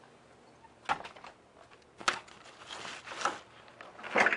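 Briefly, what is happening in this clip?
Phone handling noise and footsteps across a doorway.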